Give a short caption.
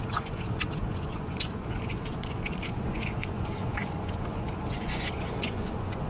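Close-up mouth sounds of a man biting and gnawing meat off a barbecued rib: wet smacks, small clicks and chewing, repeated through the whole stretch. A steady low hum sits underneath.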